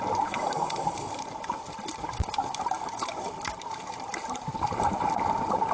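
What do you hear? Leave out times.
Underwater sound picked up through a small camera's waterproof housing.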